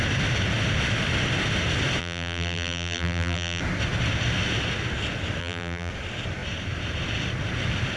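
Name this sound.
motorcycle wind noise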